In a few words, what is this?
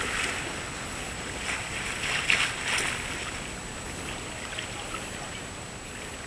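water lapping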